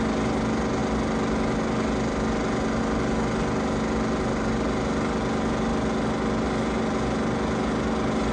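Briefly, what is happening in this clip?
Film projector running: a steady mechanical hum with a rapid low flutter.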